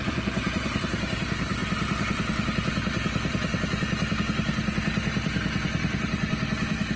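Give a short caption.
Gasoline-engine tamping rammer (jumping-jack compactor) running at full throttle, its foot pounding loose soil in a rapid, even rhythm.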